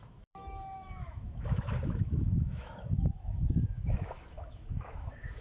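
A rooster crowing briefly near the start, then uneven low buffeting of wind on the microphone.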